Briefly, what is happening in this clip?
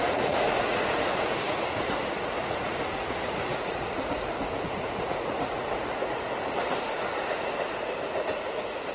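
Diesel train running away into the distance, its wheels clicking over rail joints.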